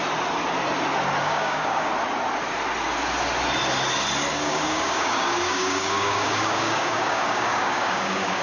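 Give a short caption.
Ferrari sports car engines running and revving as the cars drive past one after another.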